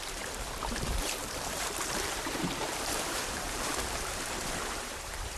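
Ocean surf washing on the shoreline, a steady wash of water noise with wind rumbling on the microphone.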